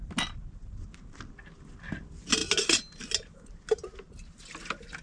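Kitchenware being handled: scattered clinks and knocks of a kettle, jug and dishes, with a short burst of clatter about two and a half seconds in.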